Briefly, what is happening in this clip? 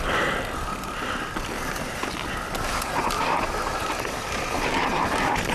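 Mountain bike riding over a rough trail: tyre noise with rattling and frequent sharp knocks.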